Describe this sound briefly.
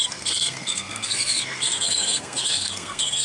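Little blue penguin chicks begging for food.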